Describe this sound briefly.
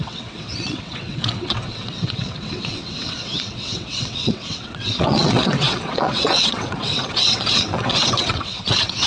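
Bicycle riding along a paved path: irregular clicking and rattling from the moving bike.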